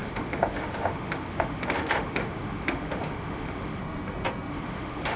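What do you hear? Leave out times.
Metal laboratory scissor jack being raised by turning its screw knob under a heating mantle.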